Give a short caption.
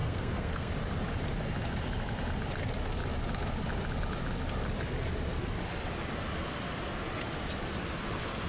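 Car driving slowly over a snow-packed, rutted road, heard from inside the cabin: a steady low rumble of engine and tyres.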